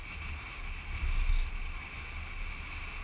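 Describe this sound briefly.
A car driving, heard from a camera mounted on its outside: steady wind rushing over the microphone over a low road and engine rumble.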